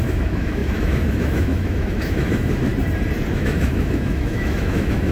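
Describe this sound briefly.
Norfolk Southern coal hopper cars rolling past close by: a loud, steady rumble of steel wheels on rail, with a constant rattle of small wheel clicks.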